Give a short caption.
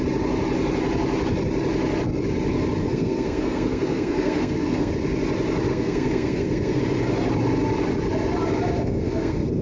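A steady engine drone that hums without change.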